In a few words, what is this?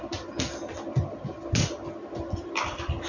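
mouth clicks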